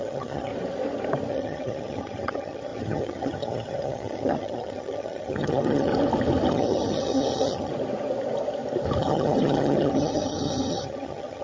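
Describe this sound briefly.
Underwater ambience picked up by a submerged camera.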